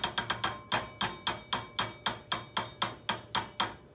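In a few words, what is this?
spoon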